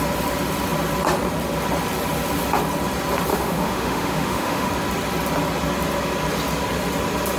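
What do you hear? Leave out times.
Sliced onions sizzling steadily in a frying pan on a stove burner.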